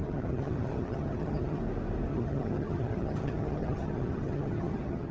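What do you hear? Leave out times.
Cabin noise inside a Boeing 787-9 airliner: a steady, even low rumble of engines and airflow.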